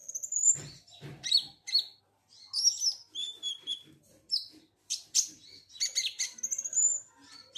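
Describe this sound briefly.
Kolibri ninja sunbird singing: fast, high-pitched chirps and short twittering trills in quick bursts, separated by brief pauses.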